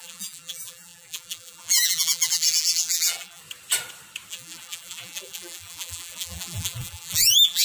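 Caged blue-winged leafbird (cucak ranting) singing: a dense run of fast, high chattering notes about two seconds in, lasting about a second and a half, then a short phrase of quick swooping notes near the end, with faint clicks between.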